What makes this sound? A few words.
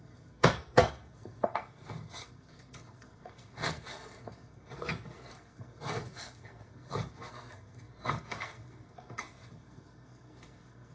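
can opener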